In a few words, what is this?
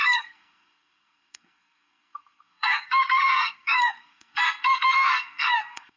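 junglefowl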